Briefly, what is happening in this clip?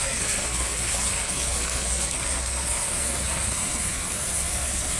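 Steady splashing rush of a small spout of water falling into a garden pond.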